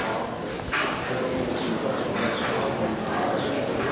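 Indistinct talk of several people in the background, with no clear words.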